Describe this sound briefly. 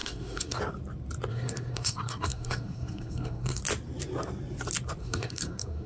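Fingers and fingernails picking and prying at a hard plastic mystery-ornament case, giving scattered sharp clicks, taps and small scrapes as the lid resists being opened.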